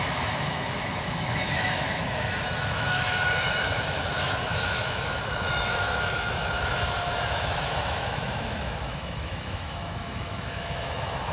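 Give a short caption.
Airliner jet engines running loudly as a plane passes.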